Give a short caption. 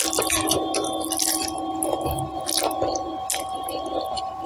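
Close-miked chewing of a mouthful of rice and mutton curry: irregular wet mouth smacks and soft clicks.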